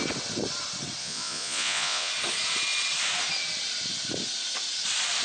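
JNR Class C11 steam locomotive at a standstill, letting off steam: three short bursts of hissing a second or two apart over a fainter steady hiss, with irregular low knocks.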